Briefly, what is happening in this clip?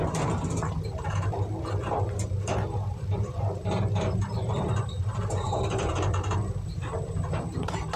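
Passenger lift car travelling between floors: a steady low hum of the ride with light rattles and ticks from the car.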